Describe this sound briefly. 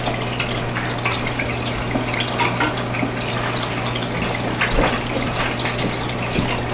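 Aquarium filter running: water trickling and dripping back into the tank in small irregular splashes over a steady low hum.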